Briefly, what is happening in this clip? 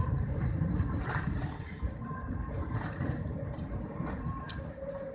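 Steady rumble of a moving vehicle's engine and road noise, heard from on board.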